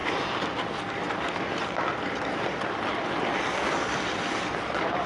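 Steady hiss of ice skates scraping and gliding on an outdoor bandy rink, with one sharp knock about one and a half seconds in, a bandy stick striking the ball.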